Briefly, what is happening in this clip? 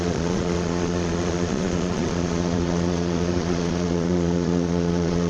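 A 3-ton truck's engine running under way, with road noise.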